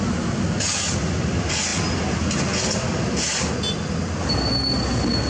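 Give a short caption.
Heavy diesel road-paving machinery running steadily.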